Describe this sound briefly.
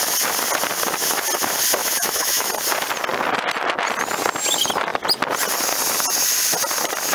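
Electric leaf blower running: a loud, steady rush of air with a high motor whine.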